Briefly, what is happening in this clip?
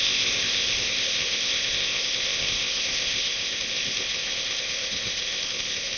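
Freehub pawls of a freely spinning road-bike rear wheel, ticking rapidly as the wheel coasts down. The ticking gets gradually quieter as the wheel slows.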